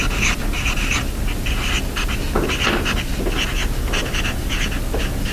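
Felt-tip marker writing on a large taped-up paper sheet: a run of short scratchy strokes as letters are drawn.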